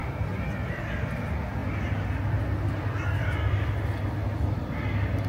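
Birds calling again and again over a steady low rumble of city traffic.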